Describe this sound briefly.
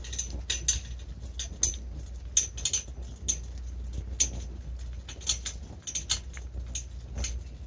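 Horse-drawn cart and harness metalwork clinking and rattling as a harnessed horse walks.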